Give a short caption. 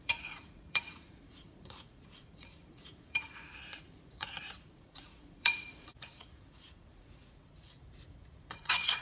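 Metal spoon clinking and scraping against a ceramic bowl while stirring a dry spice mix: a run of irregular sharp clinks, each with a short ring.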